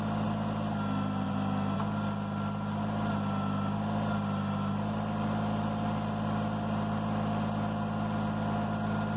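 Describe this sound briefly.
Kubota BX23S sub-compact tractor's three-cylinder diesel engine running steadily while driving the backhoe hydraulics.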